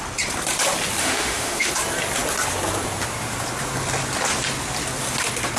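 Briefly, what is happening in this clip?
Skateboards on concrete: a string of sharp clacks of boards popping and landing over rolling wheel noise.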